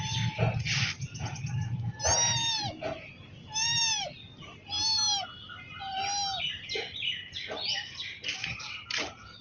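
Young kitten mewing over and over, high thin cries that each rise then fall in pitch, about one every second or so, with a few sharp clicks in between.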